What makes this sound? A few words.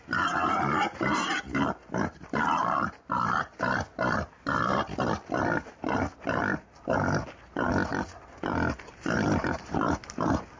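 pig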